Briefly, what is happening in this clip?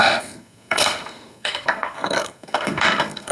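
Plastic Sonicare toothbrush heads clattering and toppling over on a cabinet shelf as they are fumbled with the toothbrush handle: a run of light knocks and clicks.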